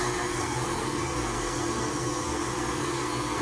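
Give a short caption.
KitchenAid stand mixer running steadily with its paddle attachment, creaming peanut butter and softened butter: an even motor whir with a constant low hum.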